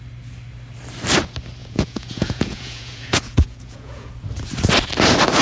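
Irregular sharp knocks and clicks over a low steady hum: a few single ones, then a rapid cluster of them near the end.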